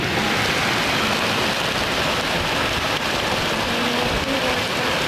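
Hailstones and heavy rain pelting down on a flat roof and garden: a dense, steady clatter of impacts.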